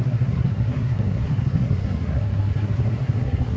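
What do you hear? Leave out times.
Motorcycle engines idling in stopped traffic.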